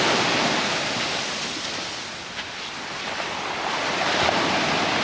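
Ocean surf washing over a stony shore, the rocks clattering and grinding in the moving water. The surge eases off about halfway and builds again a second or so later.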